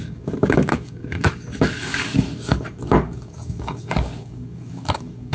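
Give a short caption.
A cardboard slipcover rubbing and sliding over a plastic Blu-ray case, with a scatter of sharp clicks and taps as the case is handled.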